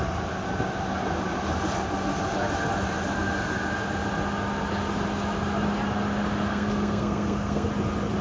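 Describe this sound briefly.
DT3-E metro train running at speed, heard from the driver's cab: steady wheel-on-rail running noise with a constant low hum and faint whines that drift slightly in pitch.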